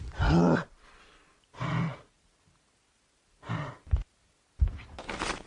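A woman's voice breathing heavily: a string of short sighs and gasps with silent pauses between, in an acted creature voice. Two dull low thumps fall about four and five seconds in.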